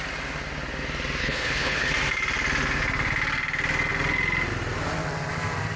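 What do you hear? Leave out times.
Multirotor agricultural spraying drone hovering and flying low over a paddy field while spraying, its rotors making a steady buzzing hum with voices in the background.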